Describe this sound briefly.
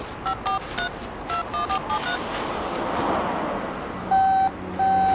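Touch-tone telephone being dialled.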